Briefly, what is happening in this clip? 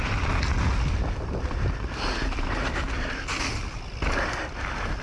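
Mountain bike riding down a rough trail.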